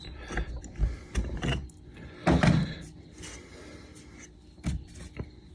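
Brake pads being worked out of a Girling-style disc brake caliper and handled, metal knocking and clicking against the caliper body. There are two sharp knocks about two and a half seconds in and a few lighter clicks near the end.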